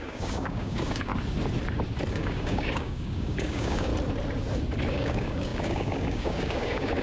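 Wind buffeting the microphone of a camera on a mountain bike ridden down a dirt trail, a steady low rumble, with tyre noise on dirt and frequent clicks and rattles from the bike over bumps.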